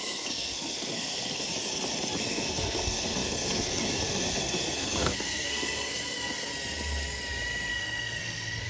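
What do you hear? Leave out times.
Electric motors and gearboxes of Tamiya Clodbuster RC trucks whining steadily as they drive over snow, with several steady tones.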